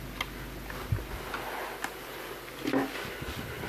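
A few faint clicks and taps as a laptop DDR3 RAM module is pressed down into its slot's retaining clips, the strongest one about three seconds in, over near-silent room tone.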